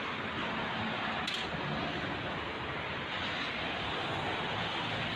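Steady rush of street traffic noise from passing vehicles, with a short click about one and a half seconds in.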